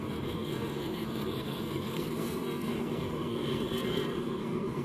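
Electric motor and gear drivetrain of an RC scale crawler whirring steadily as it crawls along a dirt path, growing slightly louder toward the end.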